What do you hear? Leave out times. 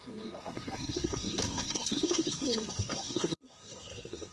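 Domestic racing pigeons cooing in low tones, with the flapping of wings now and then.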